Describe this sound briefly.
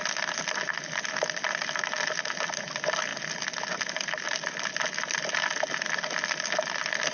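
Underwater reef ambience picked up by a submerged action camera: a dense, steady crackle of tiny clicks, typical of snapping shrimp on a coral reef.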